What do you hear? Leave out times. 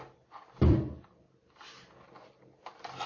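Plastic laptop docking station handled on a wooden desk.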